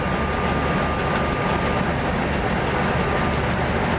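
Cab noise of an ST43 diesel-electric locomotive under way: the diesel engine running and the train rolling on the rails in a steady, dense rumble, with a thin steady whine on top.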